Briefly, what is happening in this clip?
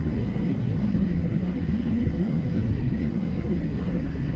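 Jet airliner cabin noise while climbing just after takeoff: the engines and rushing airflow make a loud, steady drone with a constant hum in it.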